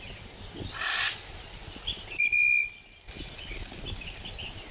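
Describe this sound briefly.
Blue-and-gold macaw giving loud, harsh squawks.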